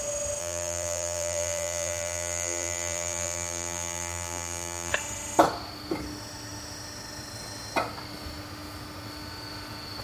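Steady electrical hum with a thin high whine from factory machinery at a frame-testing press. About halfway through the tones shift with a sharp metallic knock, and a couple more clicks follow.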